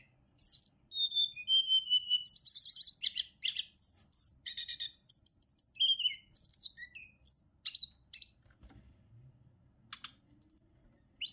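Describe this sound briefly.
Hill blue flycatcher (Cyornis whitei) singing.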